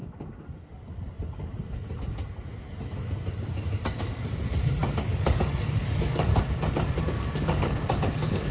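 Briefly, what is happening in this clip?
Electric multiple-unit train passing close by, rising as it approaches, with quick runs of wheel clacks over the rail joints at its loudest.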